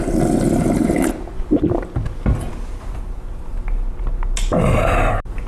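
Slurping gulps of ice-cold naengmyeon broth drunk straight from a stainless steel bowl, then two short knocks as the bowl is set down. Near the end comes a loud, rough open-mouthed exhale, the reaction to the icy broth.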